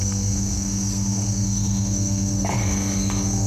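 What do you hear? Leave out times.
Steady outdoor insect chorus: crickets chirping in a regular, even rhythm over a continuous high-pitched buzz, with a low steady hum beneath.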